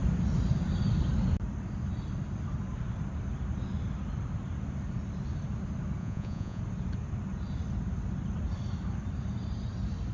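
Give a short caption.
Outdoor ambience of insects chirping on and off at a high pitch over a low steady rumble.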